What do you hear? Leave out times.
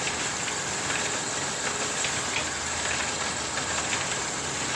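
Homemade cylinder honing machine running, its electric motor driving a hone through belts and gears inside an engine block's cylinder bore.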